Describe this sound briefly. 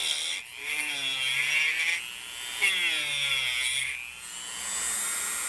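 Dremel rotary tool with a diamond-coated bit grinding into stone. Its motor whine keeps dipping in pitch and recovering as the bit bites into the stone and eases off, with a few steadier stretches.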